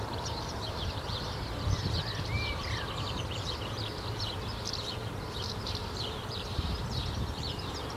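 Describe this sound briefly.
Outdoor ambience of small birds chirping and singing, with occasional short whistled notes, over a steady low rumble.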